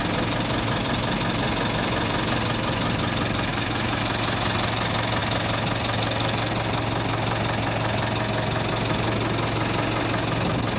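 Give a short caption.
A fishing boat's engine idling steadily alongside, a constant low hum.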